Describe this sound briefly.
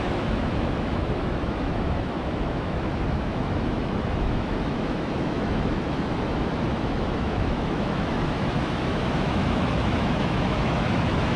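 Swollen beck in spate: fast-flowing water rushing steadily.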